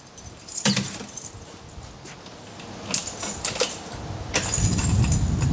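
A bunch of keys jangling, with sharp metallic clicks as a door lock is worked about a half, three, three and a half and four and a half seconds in. From about four and a half seconds in, a low rumble builds beneath it.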